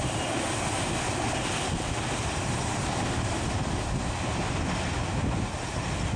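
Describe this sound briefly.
Two-car KiHa 40 series diesel railcar passing close by.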